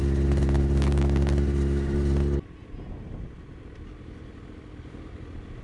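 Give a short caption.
Motorcycle engines running as a group of motorcycles rides past, a steady low rumble.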